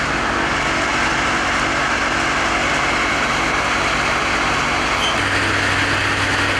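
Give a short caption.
Fire engine's engine running steadily to drive its water pump feeding the hoses: a steady drone under a noisy rush. Its level and tone shift abruptly a few times.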